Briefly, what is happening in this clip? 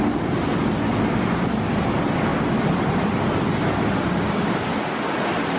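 Aquarama Stargate S7 rollover car wash in its brush-wash stage.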